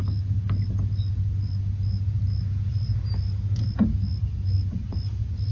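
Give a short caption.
A small boat's motor running steadily at low speed. Over it, a spinning reel is cranked.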